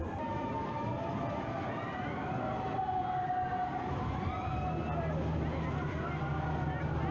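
Funfair noise at a swinging pendulum thrill ride: several overlapping wailing tones rise and fall over a busy background. A low steady drone joins about five seconds in.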